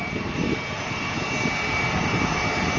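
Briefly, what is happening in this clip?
Business jet's rear-mounted turbofan engines running at taxi power, a steady high whine over a low, uneven rumble.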